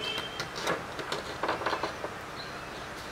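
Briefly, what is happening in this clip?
Fine hand gouge scoring lines into the hard shell of a dried calabash gourd.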